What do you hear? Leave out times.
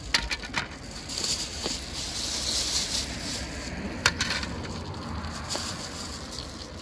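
Cats crunching dry kibble (karikari), chewing steadily, with a few sharp clicks now and then.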